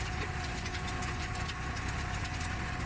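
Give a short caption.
Shaktiman tractor-mounted rotary tiller running in soil, driven off the tractor's PTO: a steady mechanical rumble of engine and spinning blades.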